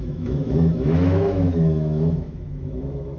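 Motorcycle engine idling and revving, its pitch swinging up and down in smooth sweeps over a steady low hum.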